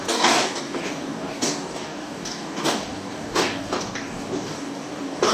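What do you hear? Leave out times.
Kitchen clatter: irregular knocks and clinks of pots, lids and utensils being handled, over a steady low hum.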